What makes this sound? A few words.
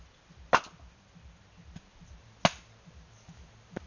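coconut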